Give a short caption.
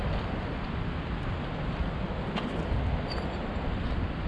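Steady rushing noise of wind on the microphone mixed with moving water, strongest in the low end.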